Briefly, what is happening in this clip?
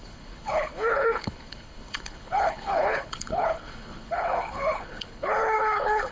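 Hounds baying while running a jumped deer: repeated drawn-out bawls, several voices overlapping.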